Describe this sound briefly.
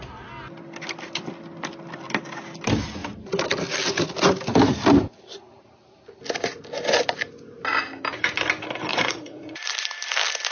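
Restocking handling sounds: a series of small clicks and knocks of plastic and glass, with rustling.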